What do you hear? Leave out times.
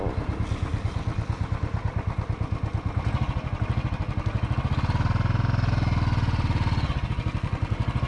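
Royal Enfield Bullet 350's single-cylinder four-stroke engine running under way, with a steady, evenly pulsing thump.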